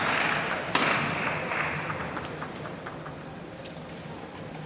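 Arena crowd applause dying away after a point, with a sharp knock about a second in. Under it, light, evenly spaced ticks of a table tennis ball, about four a second, fade out after about three seconds.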